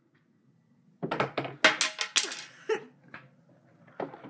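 Pool balls clacking against each other in a quick run of sharp clicks, starting about a second in, with a few more clicks near the end.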